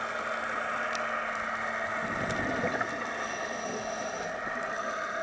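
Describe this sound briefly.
Scuba diver breathing through a regulator underwater: a steady hiss.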